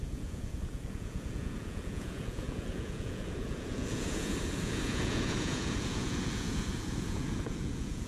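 Sea surf washing on a beach, with wind rumbling on the microphone. A wave breaks louder about halfway through.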